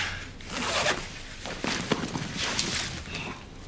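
Rustling and rasping of a bag and soft fabric body-armour vests being pulled out and handled, a run of short, irregular, zip-like strokes.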